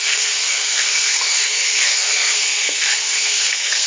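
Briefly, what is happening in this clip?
Vacuum cleaner running steadily: an even rushing hiss with a steady motor tone under it and a few faint clicks.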